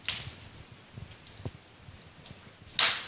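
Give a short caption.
Burning fire in the fireplace crackling.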